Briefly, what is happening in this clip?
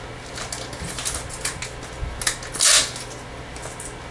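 Trading cards and plastic card sleeves being handled.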